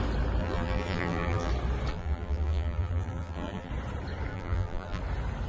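Steady low rumble of roadside traffic noise, with no single vehicle standing out.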